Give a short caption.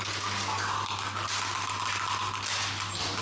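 Backgammon checkers clacking and sliding on a wooden board, with dice thrown onto the board: a long run of short sharp clicks and knocks. A steady low electrical hum runs underneath.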